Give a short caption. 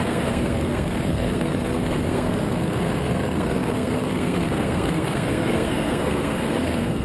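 Fiat 126-based two-cylinder engine of a Matuška F1.26 single-seater racing car, heard from the cockpit and held at high revs.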